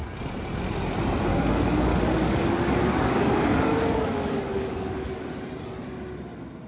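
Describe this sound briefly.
Mack LE garbage truck's automated side arm dumping a cart: knocks of the cart being shaken into the hopper and a few high metallic squeaks.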